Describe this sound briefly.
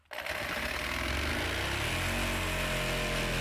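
A corded jigsaw cutting a round hole in OSB wall sheathing. After a few light clicks.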